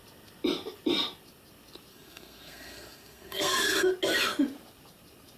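A person coughing: two short coughs a little under half a second in, then a louder double cough around three and a half seconds in.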